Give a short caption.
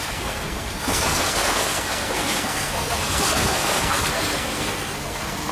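Water rushing and lapping with a low steady motor hum underneath.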